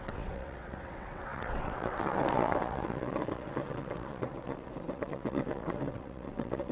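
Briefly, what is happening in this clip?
Pantheon Trip drop-through longboard rolling on asphalt: a steady wheel rumble with scattered clicks and knocks as the wheels cross joins and cracks.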